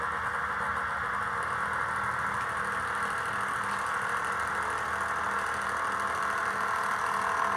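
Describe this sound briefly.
Märklin H0 model of a class 120 electric locomotive running its operating sound.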